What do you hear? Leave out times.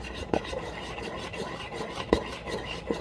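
Metal spoon stirring a thick chocolate ganache around a bowl to work in the butter.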